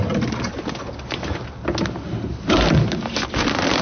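Wooden cabinet door and drawer in a truck camper being handled and opened: a run of light clicks and knocks, with one heavier thunk about three seconds in.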